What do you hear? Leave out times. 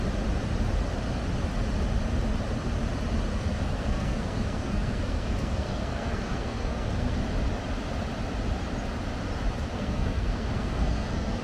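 Steady rushing of water pouring from the open spillway gates of the Đa Nhim dam during a flood release, an even noise with a heavy low rumble.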